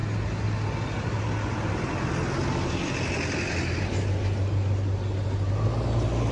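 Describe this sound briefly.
Busy street traffic: a steady hum of passing motorbikes, auto-rickshaws and cars.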